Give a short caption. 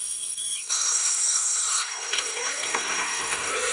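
A small high-speed power tool cutting into a cracked African blackwood and resin vase.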